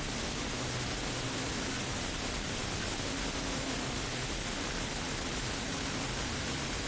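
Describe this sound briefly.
The jet truck's twin jet engines running steadily, a loud, even rushing noise with no rise or fall.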